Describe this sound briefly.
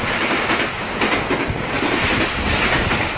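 A Pakistan Railways GEU diesel locomotive hauling an express passenger train through a station at speed, engine drone and horn loud on the approach.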